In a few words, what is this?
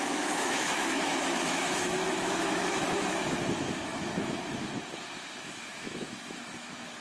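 fire engine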